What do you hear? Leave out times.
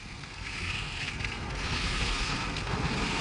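Skis running down a groomed piste.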